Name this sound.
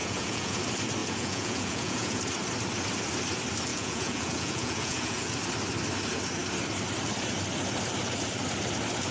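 harvester engine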